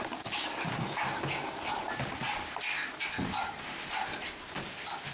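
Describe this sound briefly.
A dog panting as it thrashes about in a frenzy, with irregular clicks and thumps of its movement. It opens with one sharp knock, the loudest sound.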